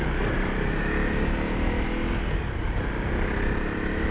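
Honda CRF250 Rally's single-cylinder engine running steadily under way, its pitch creeping slightly upward, over a low rumble of wind on the microphone.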